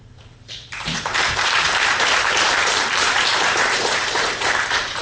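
Audience applauding. It starts about a second in and dies away near the end.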